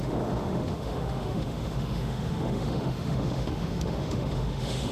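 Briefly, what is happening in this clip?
Steady low rumble of wind and road noise on a camera riding on a moving road bicycle.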